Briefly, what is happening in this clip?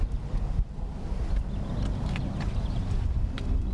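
Wind buffeting the camera microphone outdoors.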